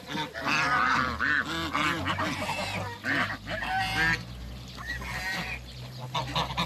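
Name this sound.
goose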